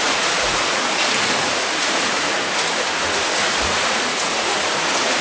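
Steady wash of splashing water in an indoor swimming pool during water polo play, with a few faint sharper splashes.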